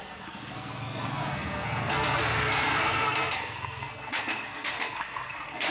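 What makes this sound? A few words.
train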